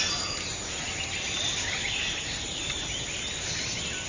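Rural outdoor ambience: a steady high insect drone with a few short bird chirps.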